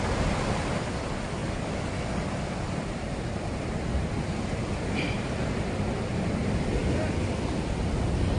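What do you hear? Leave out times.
Ocean surf washing and breaking against rocks, a steady rushing noise with wind on the microphone.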